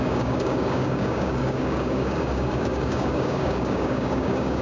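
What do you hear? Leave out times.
DHC-8 Q400's Pratt & Whitney PW150A turboprop engines and propellers at low power while taxiing onto the runway, heard inside the cabin: a steady drone of several even tones over a low rumble.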